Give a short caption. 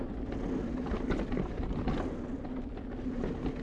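Bicycle being ridden: a steady rolling rumble and hum, with a few louder knocks and jolts spread through it.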